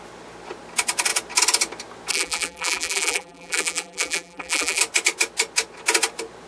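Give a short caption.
Front-panel knobs and switches of a Tektronix 465 oscilloscope clicking as they are turned and set.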